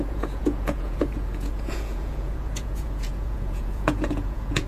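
Sharp plastic clicks and taps of plug-in relays being handled and pushed into their sockets, in two short clusters, one at the start and one about four seconds in, over a steady low hum.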